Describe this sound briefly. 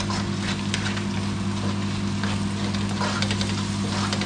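Sliced onions sizzling in oil in a stainless-steel wok, with a spatula scraping and clicking against the pan as they are stirred. A steady low hum runs underneath.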